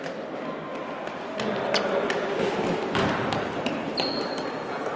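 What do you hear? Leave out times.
A basketball dribbled on a hardwood gym floor during live play, with spectators and players yelling, echoing in a large gym.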